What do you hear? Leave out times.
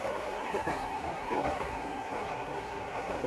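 Meitetsu express train running steadily, heard from inside the passenger car: a continuous rumble with steady humming tones, and the wheels clacking over rail joints now and then.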